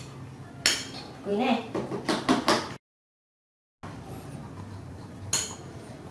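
A metal spoon clinking and scraping against a ceramic plate of mashed pumpkin and rice, in a few sharp clinks with a quick cluster in the middle. The sound cuts out to dead silence twice.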